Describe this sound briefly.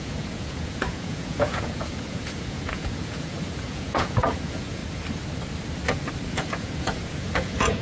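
Machete chopping at split bamboo.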